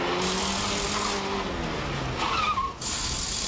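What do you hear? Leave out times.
Mk1 VW Jetta's 1300cc four-cylinder engine working hard through a cone slalom, its note rising and falling as the driver comes on and off the throttle.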